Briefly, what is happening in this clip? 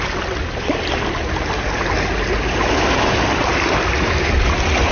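Small sea waves washing onto a pebble beach.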